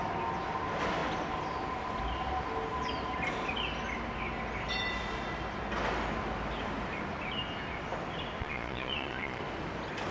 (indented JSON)
{
  "title": "Liancheng Rd., Zhonghe Dist., New Taipei City - Beside the river",
  "date": "2012-02-14 16:55:00",
  "description": "Beside the river, Traffic Sound, Birds singing, The sound of the construction site\nSony Hi-MD MZ-RH1 +Sony ECM-MS907",
  "latitude": "25.00",
  "longitude": "121.49",
  "altitude": "12",
  "timezone": "Asia/Taipei"
}